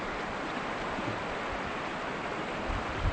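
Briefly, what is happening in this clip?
Fast-flowing river rushing over rapids.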